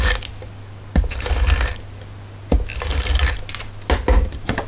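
Cardstock being handled on a tabletop: rustling and sliding of paper, with a few light taps as it is pressed down and set in place, the loudest tap about three and a half seconds in and a short papery swish near the end.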